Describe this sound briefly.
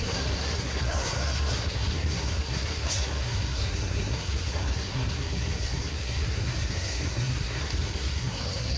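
Double-stack container freight cars rolling slowly past, with a steady low rumble of wheels on the rails.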